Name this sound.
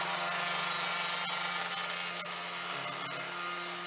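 CNC spindle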